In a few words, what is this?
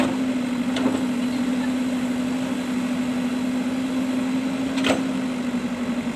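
backhoe loader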